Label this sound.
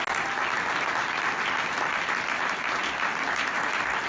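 audience applause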